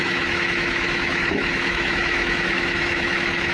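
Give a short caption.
Band sawmill running steadily: a constant machine drone with a high whine over a lower hum.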